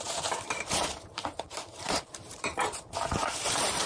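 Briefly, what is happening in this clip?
Thin plastic carrier bag rustling and crinkling as it is untied and food containers are pulled out of it. The rustling comes in bursts with brief pauses.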